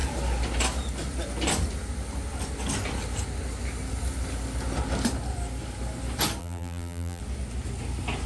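Low, steady engine rumble with five sharp knocks or clicks scattered through it.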